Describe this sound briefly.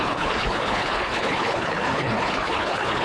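Shallow rocky creek running over stones: a steady rush of flowing water.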